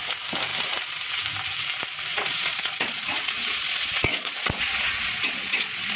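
Chopped onions and green chilli sizzling as they fry in hot mustard oil in a steel kadhai, a steady hiss. About four seconds in, two sharp clicks of a spatula against the pan, then stirring.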